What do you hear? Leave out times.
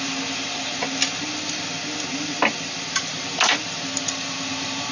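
Scattered sharp clicks and a few heavier knocks from handling the folding bike's front wheel and its mechanical disc brake parts.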